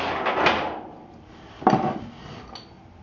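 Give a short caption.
Glass spice jars and containers handled in a kitchen cabinet: clinks and knocks as they are lifted out and set down.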